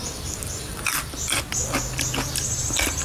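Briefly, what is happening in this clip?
Fingers picking through a wet salad of balut duck eggs: irregular soft clicks and taps of food being handled.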